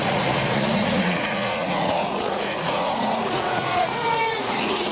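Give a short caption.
American Le Mans Series race cars passing one after another on a road course, several engines overlapping. Their notes repeatedly fall and rise as the cars brake, shift and accelerate through the bend and past.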